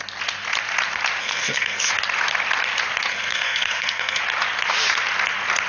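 Audience applauding, the clapping building up within the first second and then going on steadily.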